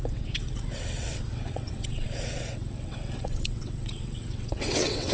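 Close-up eating sounds: fingers working soft, wet rice noodles in sauce with small clicks and soft mouth sounds, then a louder slurp of rice noodles into the mouth near the end.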